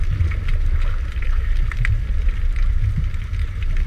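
Underwater sound around snorkelers: a steady low rumble with scattered small clicks and pops.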